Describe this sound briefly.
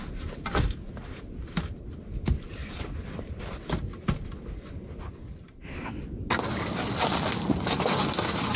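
Scattered faint knocks and shuffling as logs are shifted into place on a log bed frame.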